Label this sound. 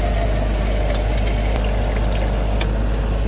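water dispenser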